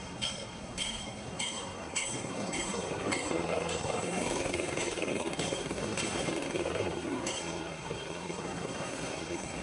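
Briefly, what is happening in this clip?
Road traffic passing on a town street, with engine notes of buses, cars and motorbikes rising and falling.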